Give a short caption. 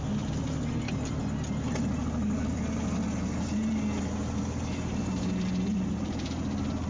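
Truck engine running with road noise, heard inside the cab of a moving truck.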